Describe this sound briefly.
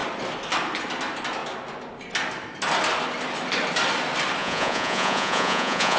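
Spoons and wire set going by a motor, rattling against a rusty oil drum.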